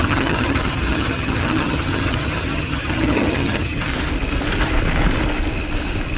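Mountain bike rolling fast down a dirt trail: steady tyre and wind noise on a bike-mounted action camera, with a faint steady hum underneath.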